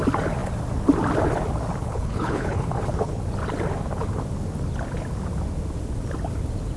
Alte Fährstraße, Letschin - river Oder, wind and waves
river Oder, near Czelin (Poland), light waves and wind in trees
(Sony PCM D50, DPA4060)